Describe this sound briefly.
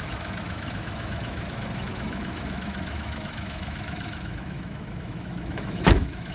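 Honda Acty mini truck's small three-cylinder engine idling steadily.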